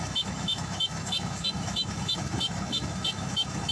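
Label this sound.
combine harvester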